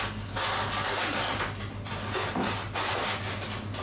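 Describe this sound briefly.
A fork clinking and scraping against a metal baking tray as baked donut holes are forked to check them.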